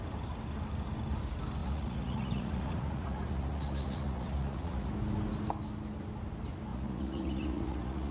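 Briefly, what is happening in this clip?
Steady, unbroken high-pitched drone of insects, over a low background rumble.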